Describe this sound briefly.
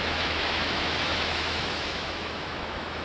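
Ocean surf breaking on a sandy beach.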